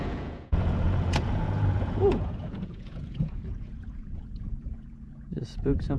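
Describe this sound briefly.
Small skiff's outboard motor running at speed.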